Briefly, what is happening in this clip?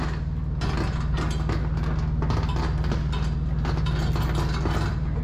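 Steel transport chains clinking and rattling as they are gathered and hooked up around a chain binder.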